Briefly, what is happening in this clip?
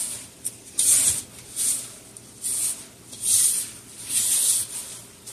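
Hand in a disposable plastic glove squeezing and turning crumbly cornmeal dough in a plastic bowl.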